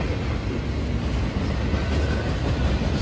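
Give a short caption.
Freight cars of a Union Pacific manifest train rolling past, a steady loud rolling noise of steel wheels on rail with clickety-clack over the rail joints and occasional sharp clanks.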